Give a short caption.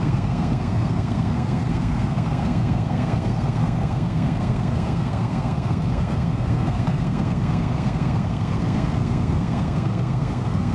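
Power-plant steam blowing: high-velocity steam venting through silencers, a loud, steady, deep rush. Steam blowing is the pre-commissioning stage that purges debris from new boiler steam piping before the turbine is run.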